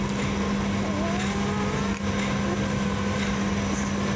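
A steady low hum, with a faint thin whimper from a newborn rough collie puppy, rising and wavering, between about one and two and a half seconds in.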